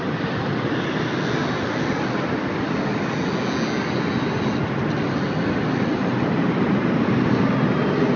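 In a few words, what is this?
traffic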